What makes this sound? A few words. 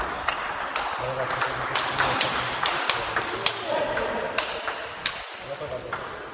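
table tennis ball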